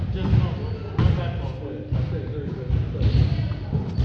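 Players' voices echoing in a large gymnasium, with a few sharp thuds of a volleyball against the hardwood floor and hands.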